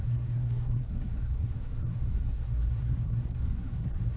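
A steady low hum, with a few faint clicks of a stylus tapping on the touchscreen while writing.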